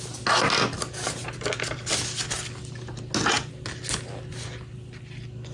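Paper and coins being handled on a table: a rustle about half a second in, then light clicks and one sharp, high clink near the middle. Under it a washing machine on its spin cycle hums faintly and steadily.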